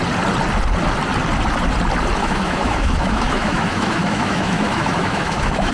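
Runoff water flowing steadily through a rocky channel, spilling over a small drop into a muddy pool; slightly fainter near the end.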